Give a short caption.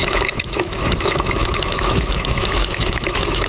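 Rushing wind noise and the rattle of an action camera riding on a mountain bike going fast down a rough dirt trail.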